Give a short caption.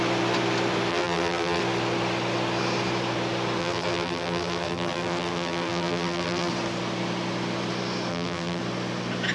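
Hitachi Zaxis mini excavator's diesel engine running steadily.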